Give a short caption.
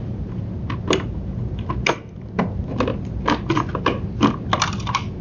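Plastic wire-harness connectors being pushed into and seated on an LG refrigerator's main control board: an irregular scatter of sharp clicks and snaps, dozens in all, with small pauses between.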